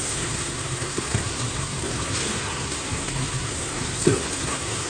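Stockpot of water at the boil, with a steady bubbling hiss as soup ingredients are dropped in. A short knock about four seconds in, as carrot slices are tipped in from a bowl.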